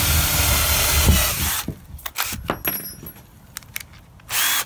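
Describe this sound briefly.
Corded circular saw finishing a cut through a 2x4 and spinning down.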